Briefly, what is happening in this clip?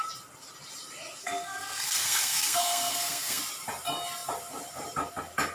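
Steel kitchen utensils clinking and scraping against pots, each clink ringing briefly.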